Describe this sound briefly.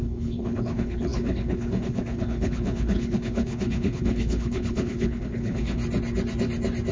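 Wax crayon scribbling on paper, rapid back-and-forth strokes as a large area is filled in with light pressure.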